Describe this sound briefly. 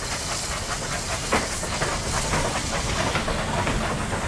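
LMS Fowler 3F 'Jinty' 0-6-0T tank engine working hard as it pulls a passenger train away, its steam exhaust beating steadily and growing louder as it nears and passes. In the later part the coaches run by, wheels clicking over the rail joints.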